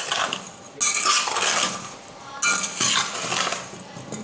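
Steel spoon scraping and clinking against a stainless steel bowl in several strokes as it stirs pieces of boiled amla into chili powder and spice powders. The sound cuts off suddenly near the end.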